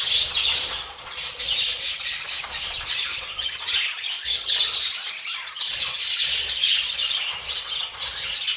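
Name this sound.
budgie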